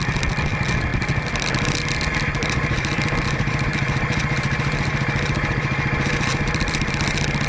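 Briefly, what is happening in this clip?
Motorcycle engine running steadily while riding at cruising speed, with a continuous rush of wind on the microphone and road noise.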